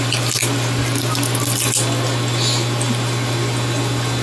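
Kitchen scissors snipping through crispy deep-fried pork lung, a few short crunchy snips with the loudest about two seconds in, over a steady low hum.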